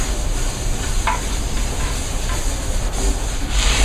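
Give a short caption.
A stain applicator rubbed back and forth over wood in short, repeated strokes while stain is wiped into a wooden box.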